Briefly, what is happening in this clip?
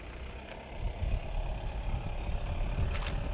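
Wind buffeting the microphone.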